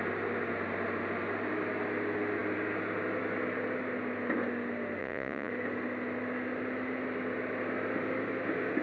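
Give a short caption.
Komatsu crawler excavator's diesel engine running steadily under working load, with hydraulic hum as the boom and bucket move.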